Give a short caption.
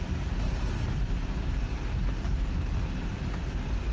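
Steady engine and tyre rumble heard inside the cabin of a 4x4 driving along a rutted dirt track.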